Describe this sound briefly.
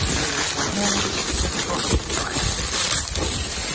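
Rustling and crinkling of plastic packaging as items are handled in an open cardboard box.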